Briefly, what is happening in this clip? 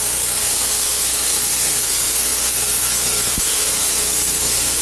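Steady hiss of an old videotape soundtrack with a faint low hum underneath.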